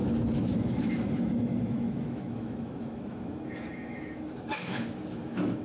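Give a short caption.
Diesel railcar on the Sanriku Railway slowing to a stop at a station platform.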